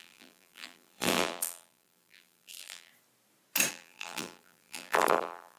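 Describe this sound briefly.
Handling noise at a desk: a handful of sharp knocks and rustles as a small whiteboard and a piece of paper are put down and handled.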